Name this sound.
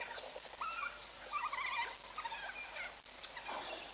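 insect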